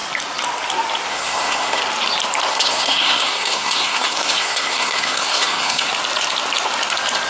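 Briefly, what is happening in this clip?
Two young tabby cats lapping milk from a shallow dish.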